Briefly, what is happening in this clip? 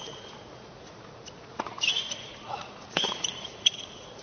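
Tennis rally on a hard court: repeated sharp racket strikes on the ball and ball bounces, with short sneaker squeaks on the court surface.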